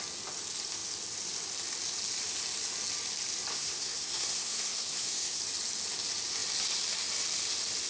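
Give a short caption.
Lamb chops sizzling in oil in a nonstick frying pan on low heat.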